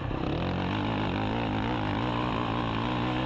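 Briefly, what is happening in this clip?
KTM 450 XC quad's single-cylinder four-stroke engine revving up and down with the throttle under race load.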